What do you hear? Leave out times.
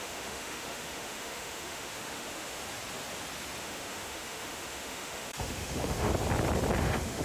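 Steady rush of a waterfall.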